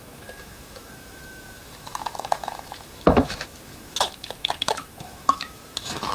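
A stainless steel mesh sieve is set down on a glass bowl with one sharp knock, then a metal spoon scrapes and presses wet blended carrot, ginger and tomato pulp through the mesh in short bursts of scraping and clicking.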